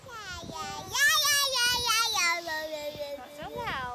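A young child singing one long drawn-out note in a high voice. The note wavers, swells loud about a second in, then slowly falls in pitch and trails off near the end.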